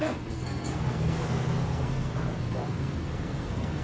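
Low, steady engine rumble of a motor vehicle, building about half a second in and holding, with one short sharp sound near the start.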